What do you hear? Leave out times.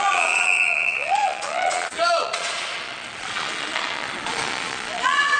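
Sounds of an ice hockey game: sharp knocks of sticks, puck and bodies against the boards, with shouts from players and spectators.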